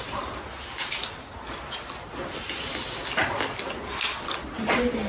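A few faint, sparse clicks of a metal fork against a plate as food is scooped up, with quiet eating sounds between them.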